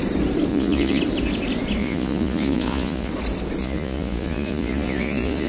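Garden ambience: a steady low background noise with small birds chirping in short scattered bursts, a quick run of chirps about a second in and a few more near the end.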